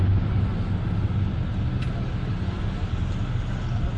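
Liebherr R 9350 mining excavator idling, a steady low rumble.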